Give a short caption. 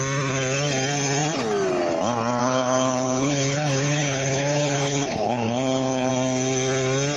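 Two-stroke gas engine of a 1/5-scale RC monster truck running hard, its pitch swinging up and down again and again as the throttle is opened and closed, with stretches held at steady high revs in between.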